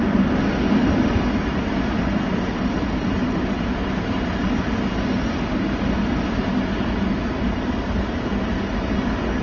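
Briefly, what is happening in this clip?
Jet engine noise from a Boeing 777-300ER's twin GE90 turbofans, heard from a distance as the airliner rolls out along the runway after landing. The noise is steady and slowly gets quieter.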